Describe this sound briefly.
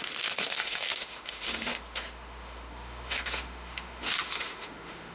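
Baseball trading cards being shuffled through by hand, card stock sliding and flicking against card.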